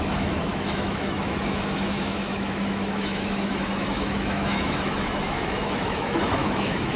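Four-roll plate bending machine running as its rolls curve a steel plate into a cylinder: a steady low hum over constant mechanical noise.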